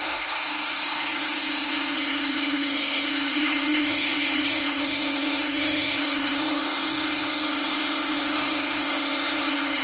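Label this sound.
rotary tool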